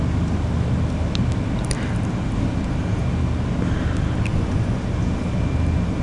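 Steady low background rumble with a few faint, sharp clicks.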